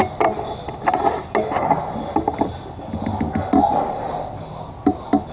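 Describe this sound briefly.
A run of sharp clicks and knocks from handling an NHX Reborn PCP air rifle between shots, as it is cocked and reloaded.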